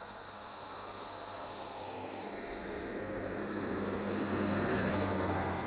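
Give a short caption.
A vehicle driving past on an asphalt highway.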